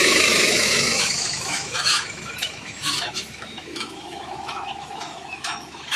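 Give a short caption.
Sonalika 740 DI III tractor's diesel engine running as it pulls a loaded trolley past close by.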